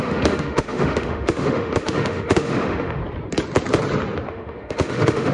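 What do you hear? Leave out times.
Castillo aerial fireworks display by Pirotecnia Turis.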